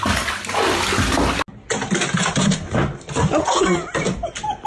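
A kitten plunging into a bathtub of water with a splash and churning water for about a second and a half. It stops abruptly, and louder, choppy voice-like sounds follow.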